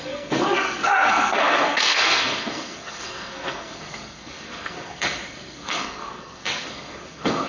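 Men's shouts, then a loud thud about one and a half seconds in as a body hits a wooden stage floor, followed by several sharp knocks on the boards spaced under a second apart, echoing in a large hall.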